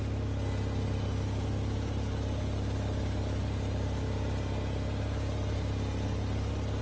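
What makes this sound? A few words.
tractor engine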